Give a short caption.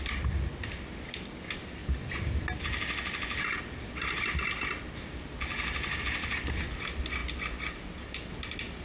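Airsoft guns firing, faint: two spells of fast, dense clicking like bursts from electric airsoft rifles, with scattered single clicks and a few sharper snaps.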